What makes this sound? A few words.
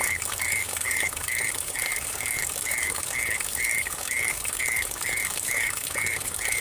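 mole cricket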